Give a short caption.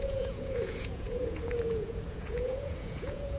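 Pigeon cooing faintly.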